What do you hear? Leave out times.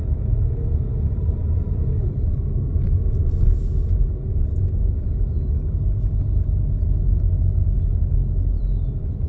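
Steady low rumble of a car's engine and tyres heard from inside the cabin while driving, with a few brief faint knocks.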